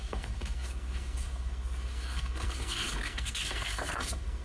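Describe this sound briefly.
A paper page of a hardcover book being turned by hand.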